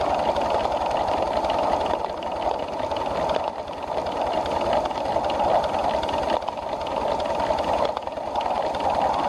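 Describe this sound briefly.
Ride-on live-steam Pacific (4-6-2) locomotive running with a passenger train, a steady rushing of exhaust and running gear, with a few sharp clicks.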